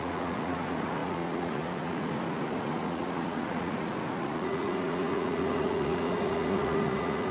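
Metro train standing at the platform with its doors open, giving a steady hum and hiss. About four and a half seconds in, a steady door-closing warning tone sounds for about three seconds as the doors begin to shut.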